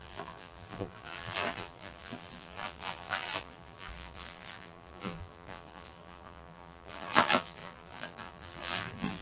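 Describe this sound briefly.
Scattered clicks, taps and rustles of cardboard and foil card packs being handled at the table, coming at irregular intervals over a faint low hum.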